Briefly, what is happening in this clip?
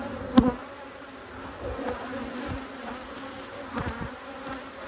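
Honeybees buzzing in a steady hum from an opened hive. Short clicks and knocks break in now and then.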